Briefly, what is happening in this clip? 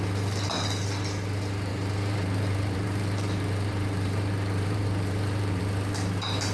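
Steady electric hum of a motor or appliance.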